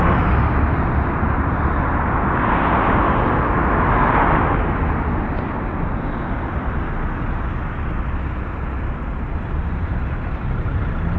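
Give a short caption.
City street traffic: cars passing and pulling away from a junction, their engine and tyre noise swelling and fading, with one engine rising in pitch as it accelerates.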